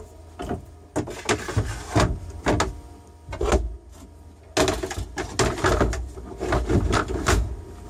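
Companionway hatch boards of a Siren 17 sailboat being dropped into their new hatch slides: a run of knocks, bumps and scrapes, busiest in the second half, as the boards slide down and seat in place.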